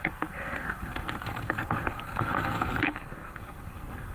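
Lake water splashing and sloshing around someone wading, a string of irregular sharp splashes with the loudest about three seconds in.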